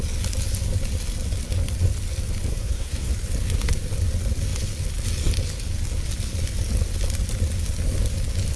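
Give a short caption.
Wood fire burning in a fireplace: a steady low rumble with scattered sharp crackles and pops from the burning logs.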